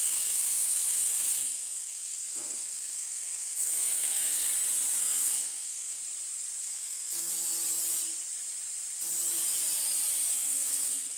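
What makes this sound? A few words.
angle grinder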